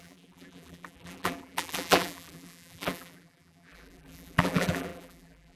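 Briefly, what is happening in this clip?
Woven bamboo walls and wooden window slats rattling and knocking as they are pushed and shaken by hand, in several separate bursts of clatter.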